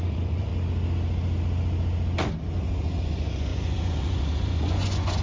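Farm tractor engine idling steadily with a strong low hum. A short whoosh about two seconds in, and a few light clicks near the end.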